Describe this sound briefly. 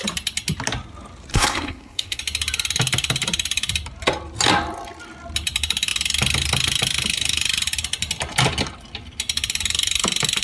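Road bike drivetrain with an 11-speed 40-tooth mountain bike cassette, cranked by hand: the chain runs over the cassette with dense rapid ticking in several stretches, broken by a handful of sharp clicks as the rear derailleur shifts the chain down from the largest cog toward the smaller ones.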